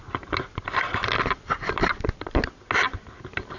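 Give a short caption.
Fabric rustling and scraping against a handheld or worn camera's microphone as it is moved.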